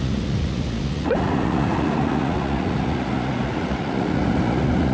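Ocean surf washing on a sandy beach, with wind rumbling on the microphone. A short sharp click about a second in, after which the surf is a little fuller and louder near the end.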